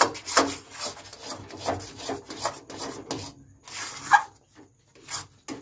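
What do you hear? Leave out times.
A metal spatula scraping and stirring a thick semolina, khoya and jaggery mixture against the bottom of a metal kadai, in quick, irregular rasping strokes. The mixture is stirred without stopping to keep it from sticking to the bottom of the pan.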